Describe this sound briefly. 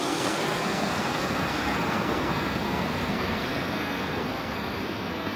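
Jet airliners on landing approach: a steady engine rush and whine whose pitch sweeps as each aircraft passes close overhead.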